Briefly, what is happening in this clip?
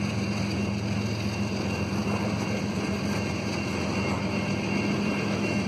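Two GE ES44DC diesel locomotives hauling a freight train past, their engines giving a steady low drone over the rumble of the train rolling on the rails.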